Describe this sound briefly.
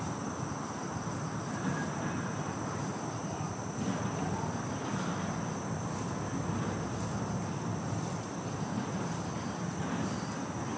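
Insects shrilling steadily outdoors.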